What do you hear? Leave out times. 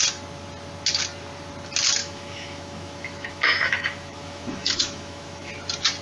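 Light taps and dabs of a basting brush coating raw meatballs with olive oil on a foil-lined baking sheet: a dozen or so brief, irregular clicks.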